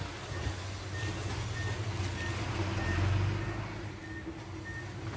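Dump truck's diesel engine running at low speed as it reverses, its reversing alarm giving short high beeps about one and a half times a second. The engine swells a little about three and a half seconds in, then eases.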